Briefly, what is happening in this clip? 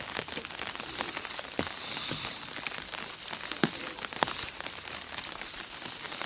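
Steady rain pattering on an umbrella held overhead, with many louder single drops striking it sharply at irregular moments.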